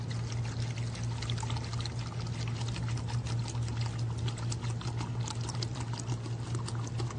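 Water pouring from a plastic bottle into a newly set PVC floor trap, splashing steadily as it fills the trap to test it. A steady low hum runs underneath.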